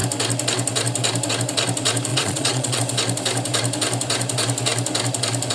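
Husqvarna Viking sewing machine with a walking foot running steadily, stitching a seam in silicone-coated polyester (sil poly) tarp fabric: a steady motor hum under a fast, even clatter of needle strokes. The machine stops just before the end.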